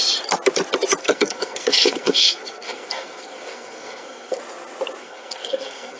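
Typing on a computer keyboard: a quick run of keystrokes for about two and a half seconds, then a few faint clicks.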